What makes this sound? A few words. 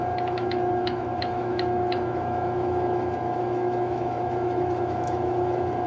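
lathe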